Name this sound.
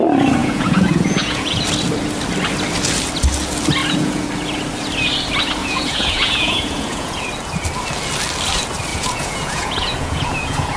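lion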